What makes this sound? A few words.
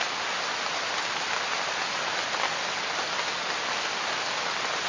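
rain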